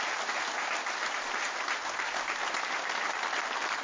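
Large crowd applauding: many hands clapping at once in a dense, even patter.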